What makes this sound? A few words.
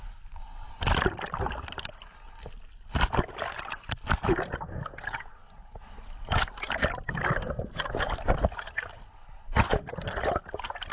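water splashing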